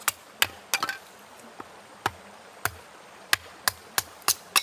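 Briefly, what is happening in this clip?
Hatchet splitting firewood into kindling on a wooden chopping stump: many sharp wooden knocks, irregular and sometimes several in quick succession, over a steady background hiss.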